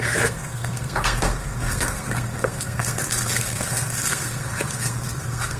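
Wrapper of a trading-card pack crinkling and tearing as it is opened by hand, with scattered sharp crackles and clicks.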